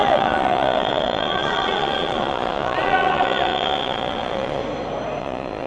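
Several indistinct voices of people calling out and talking, overlapping, in a large sports hall.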